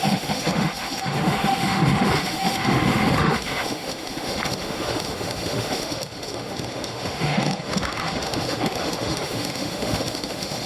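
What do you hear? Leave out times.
Rapid mechanical rattling and whir of a Scott Foil road bike with a Dura-Ace drivetrain ridden at race speed, picked up by a camera clamped to the handlebars, over a steady rush of wind and road noise. The rattling swells louder a few times.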